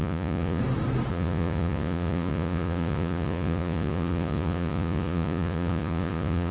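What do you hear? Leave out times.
Refrigeration condensing unit of a reach-in cooler running while cooling: the compressor and condenser fan make a steady, unbroken low hum with an airy rush over it.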